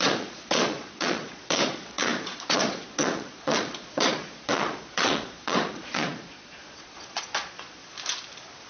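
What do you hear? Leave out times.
Clacks and stamps of a rifle drill team on a hard floor.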